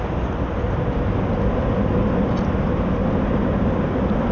Tempelhof, Berlin - wind in fence
Berlin, Tempelhof airfield, metal fence, wind resonances
(SD702, AudioTechnica BP4025)
Deutschland, European Union, 18 November